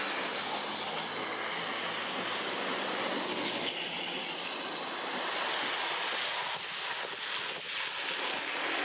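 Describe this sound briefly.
Cars driving through standing floodwater: tyres hissing and splashing, the noise swelling each time a vehicle passes.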